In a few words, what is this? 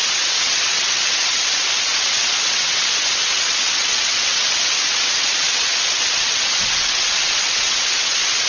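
recording hiss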